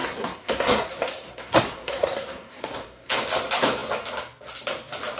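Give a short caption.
Australian shepherd puppy pawing and nosing a plastic ball-track toy across a hardwood floor: a run of irregular plastic clatters and knocks, with the ball rattling in the track.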